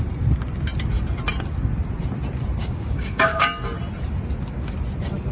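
Scattered sharp metal knocks from hammering at the mould fittings of a fresh thermite rail weld being stripped, over a steady low rumble. A short horn-like tone sounds about three and a half seconds in.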